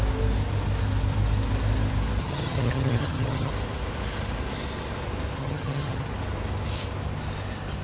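A low, steady rumble that slowly grows fainter.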